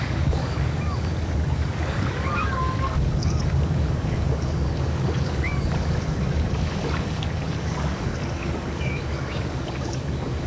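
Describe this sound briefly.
Shoreline ambience: small waves lapping at the water's edge over a steady low rumble.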